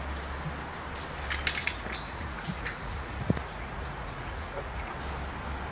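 Metal parts of a Yamaha Mio scooter's CVT variator clinking as the roller housing is worked off the crankshaft: a short run of ringing clinks about one and a half seconds in, then a single knock about a second later.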